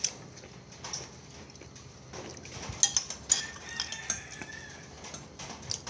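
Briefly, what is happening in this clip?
Metal spoons clinking and scraping against china bowls and plates as food is spooned out, in short irregular clinks scattered throughout.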